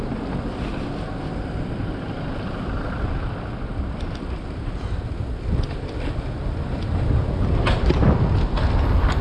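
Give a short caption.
Wind rumbling on the microphone of a bike-mounted action camera, with tyre noise from a mountain bike rolling over an asphalt street.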